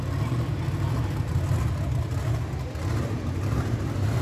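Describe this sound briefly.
Grave Digger monster truck's supercharged V8 engine running loud and steady.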